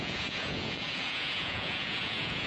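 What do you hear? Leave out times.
Typhoon-force wind and heavy rain: a loud, steady rushing noise that swells and eases slightly without letting up.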